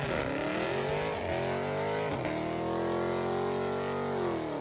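Car engine revving hard. Its pitch dips and climbs a few times, holds high for a couple of seconds, then drops off near the end as the throttle is released.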